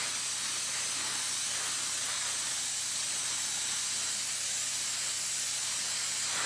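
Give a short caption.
A 500-bar high-pressure water jet blasting stainless steel pipe, a loud steady hiss over a low hum.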